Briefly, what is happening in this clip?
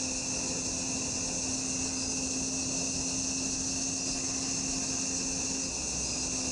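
Evening chorus of crickets and other insects.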